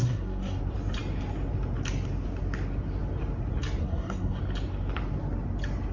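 A person eating by hand: chewing and lip-smacking, heard as short, irregular wet clicks, over a steady low hum.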